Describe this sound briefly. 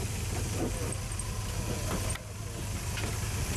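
Off-road 4x4's engine running at low speed as it crawls up and over a steep rock ledge.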